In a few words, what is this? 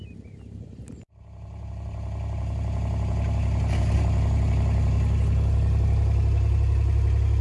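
utility vehicle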